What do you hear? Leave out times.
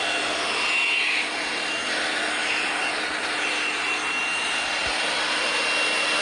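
Hercules 20V cordless compact jobsite blower running steadily: a high electric-motor whine over the rush of air from its narrow nozzle, blowing dust out of a concrete floor crack.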